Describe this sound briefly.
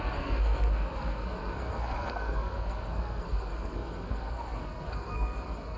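Shallow seawater sloshing and lapping around a child wading in an inflatable swim ring, with wind rumbling on the microphone.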